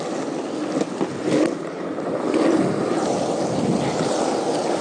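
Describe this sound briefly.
Skateboard wheels rolling over wet asphalt, a steady rumble that swells and eases with the pace, broken by a few sharp clacks.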